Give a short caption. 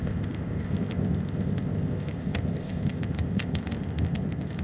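Wood fire crackling and popping inside a cast refractory batchbox rocket burner, with scattered sharp crackles over a steady low rumble.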